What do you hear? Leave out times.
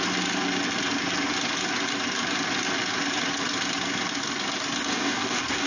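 Drill press running, its twist bit boring down through a cast aluminium part.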